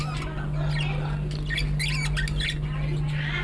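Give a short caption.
A hand mixing dry flour and sugar in a steel bowl, with scratchy rustling strokes. Short squawking calls sound in the background over a steady low hum.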